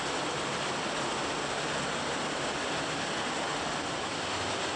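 Cave stream rushing and splashing steadily over rock, a loud, even water noise in a narrow cave passage.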